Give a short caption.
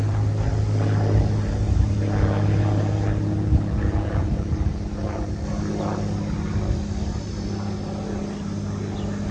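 Small propeller airplane flying overhead.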